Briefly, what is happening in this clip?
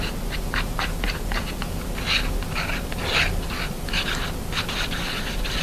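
A stir stick scraping round the inside of a paper cup, mixing carpenter's wood filler thinned with water into a paint-on paste.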